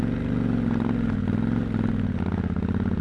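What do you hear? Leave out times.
Yamaha Ténéré 700 Extreme's parallel-twin engine running at low, varying revs off-road, with clattering and scraping from the rough, stony track.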